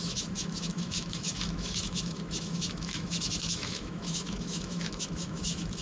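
Marker pen writing on a plastic-wrapped padded package: a quick run of short scratchy strokes, over a faint steady low hum.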